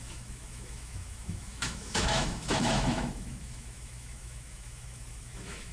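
A glass reptile enclosure's door sliding shut: a brief click about one and a half seconds in, then a scraping rush lasting about a second.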